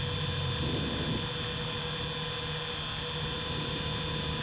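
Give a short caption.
Small RC helicopter's motor and rotor running, heard close up through a mini camera mounted on the helicopter: a steady whine over a low hum, its pitch dipping slightly now and then.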